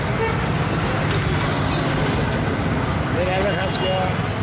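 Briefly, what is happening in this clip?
Swaraj 855 FE tractor's diesel engine idling steadily.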